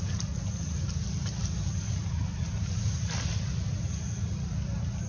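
Forest ambience: a steady high-pitched drone of insects that slowly swells and dips, over a constant low rumble. There is a brief rustle about three seconds in.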